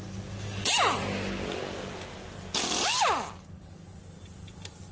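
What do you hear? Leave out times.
Handheld pneumatic impact wrench spinning out 10 mm bolts.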